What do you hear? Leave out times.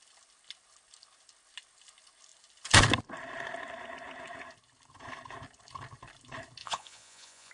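Underwater ambience of faint scattered ticks.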